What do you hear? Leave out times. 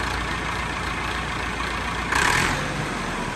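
ATS 290 tractor's diesel engine running steadily.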